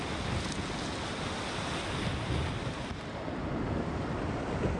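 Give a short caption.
Whitewater of a river rapid rushing and splashing around a rowed raft, with wind rumbling on the microphone.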